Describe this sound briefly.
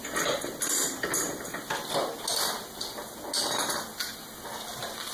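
Small metal hardware clinking and rattling against a steel frame as bolts, washers and lock nuts are fitted to a lawn sweeper's pivot points.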